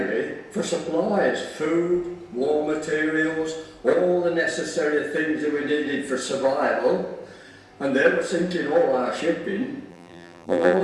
Defford SIGINT enclave and National Trust hist centre - 2009-03-26 174238 Defford airfield hist centre